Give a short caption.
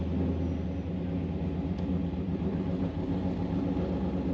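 Plymouth Fury III's stroked 383 big-block V8 with side-exit exhausts idling steadily, heard from inside the open convertible.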